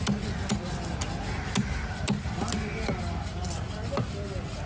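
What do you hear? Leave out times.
A large cleaver-like knife knocking and scraping against a whole red snapper and the wooden chopping block as the fish is cut.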